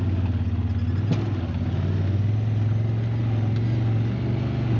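Side-by-side UTV engine running under steady throttle while driving a rocky dirt trail, heard from inside the open cab; the pitch rises a little about two seconds in. A single knock about a second in.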